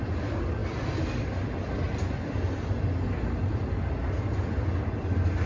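Union Pacific double-stack container train's well cars rolling past close by: steel wheels on the rails make a steady low rumble.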